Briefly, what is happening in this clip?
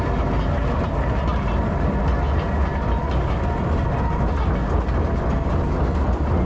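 Metso 130 jaw crusher and its vibrating feeder working blasted limestone: a loud, steady low rumble under a dense, continuous clatter of rock.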